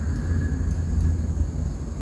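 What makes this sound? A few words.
cat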